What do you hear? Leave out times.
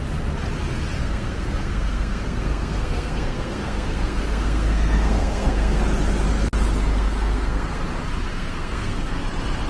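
City street traffic: motor vehicles passing.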